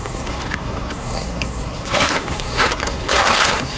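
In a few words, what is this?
rustling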